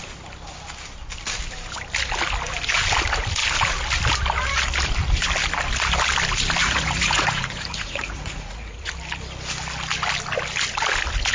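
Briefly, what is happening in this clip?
Water splashing and sloshing, as of someone wading through a flooded field, in many irregular small splashes over a low rumble.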